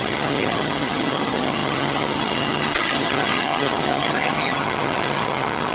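City bus running along the road, heard from inside the passenger cabin: a steady rumble of engine and road noise, with a single sharp click about two and a half seconds in.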